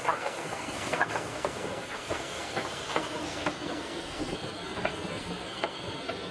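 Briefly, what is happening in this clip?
Two 0-4-0 saddle-tank steam locomotives hauling a coach pass close by, with repeated sharp clicks and clanks of wheels over rail joints and some steam hiss.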